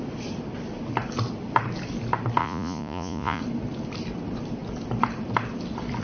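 A bare hand squeezing and kneading a moist, seasoned mixture in a large bowl: irregular wet squelches starting about half a second in, over a steady low background hum.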